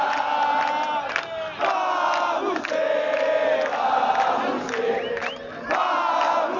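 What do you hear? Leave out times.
Football supporters in the stands singing a chant together, a large crowd of voices singing without pause, loud and close to the microphone.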